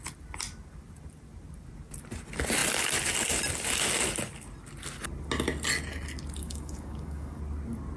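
Plastic packet of seasoned laver flakes crinkling as it is shaken out over a bowl, loudest for a couple of seconds in the middle. A few light clicks and taps come before and after it.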